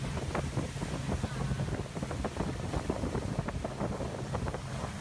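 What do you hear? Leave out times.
A motorboat's engine running steadily under way, with wind buffeting the microphone and water splashing irregularly against the hull.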